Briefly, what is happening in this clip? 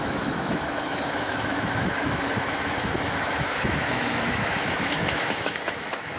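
Steady rolling rumble of a hand-pushed rail trolley's steel wheels running along the railway track.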